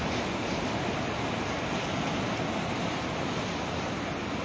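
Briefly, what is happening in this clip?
Steady rush of a muddy river in flood, fast water churning past a railed riverside walkway without a break; a flash flood that the onlookers take for the result of a cloudburst upstream.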